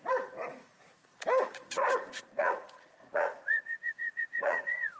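Dogs barking in short, irregular barks, about seven in all, the loudest around one to one and a half seconds in. Between the barks, in the middle, comes a quick run of high squeaky calls at one pitch that ends in a falling whine.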